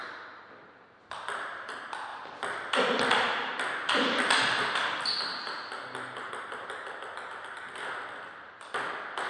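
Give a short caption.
Table tennis ball clicking off paddles and the table in several quick rallies, ringing in a reverberant hall, with short lulls between points.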